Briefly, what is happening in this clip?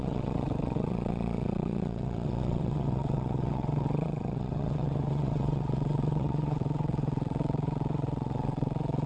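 Enduro dirt bike engine running under way, ridden along a muddy track and heard from on board.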